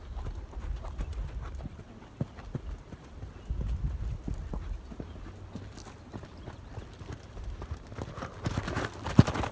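Hoofbeats of a Tennessee Walking Horse, a scatter of dull knocks. Near the end they grow louder and noisier, with one sharp knock.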